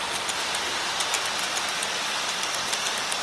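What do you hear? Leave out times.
OO gauge model trains running on the layout's track: a steady rattle and clicking of small metal wheels over rail joints, with a faint steady motor whine.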